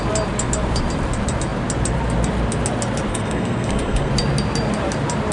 1, place des rencontres 26500 bourg-les-valence
10 March 2011, 16:04